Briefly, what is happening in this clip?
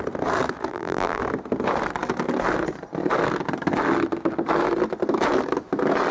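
Footsteps crunching in crusty snow, one step after another at a steady walking pace.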